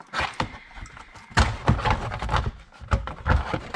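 Plastic case of an atomic clock being pried apart by hand: a run of sharp plastic clicks and cracks with handling knocks, sparse at first and then dense from about one and a half seconds in as the case halves come apart.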